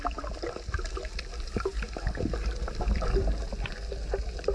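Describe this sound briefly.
Underwater sound from a diver's camera: bubbles gurgling, with scattered sharp clicks over a steady low rumble.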